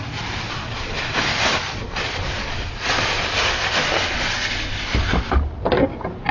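Thin plastic bag rustling and crinkling as the leftover green pepper is bagged, then a few sharp knocks of a knife on a wooden cutting board near the end.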